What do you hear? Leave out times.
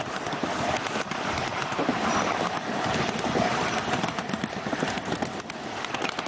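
Miniature ride-on railway cars rolling along the track: a continuous rattle of small steel wheels on rail, full of quick irregular clicks.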